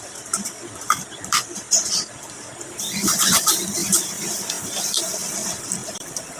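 Eating sounds: lip smacks, sucking and chewing as meat is gnawed off boiled chicken pieces held in the hands, heard as scattered short sharp clicks. A steady hiss comes in about three seconds in.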